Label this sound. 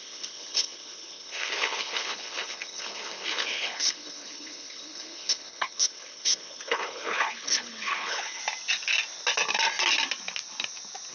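cooking utensils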